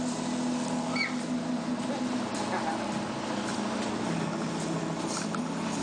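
Riverboat's engine running steadily, a low drone over rushing water.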